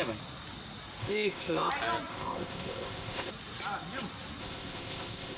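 Steady, high-pitched drone of insects, with a few short, faint vocal sounds over it.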